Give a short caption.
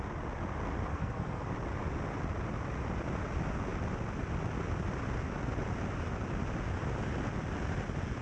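A car driving steadily along a country road: an even rush of wind on the microphone mixed with tyre and road noise, with no distinct engine note standing out.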